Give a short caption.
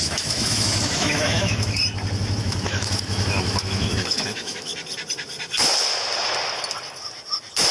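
Utility vehicle's engine running steadily.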